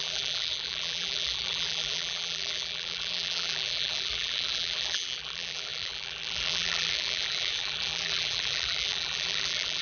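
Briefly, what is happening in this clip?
Handheld angle grinder running and grinding steel knife blades, a harsh scraping hiss of the abrasive disc on the metal.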